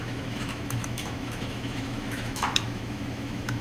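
Scattered, irregular clicks of computer keys over a steady low hum.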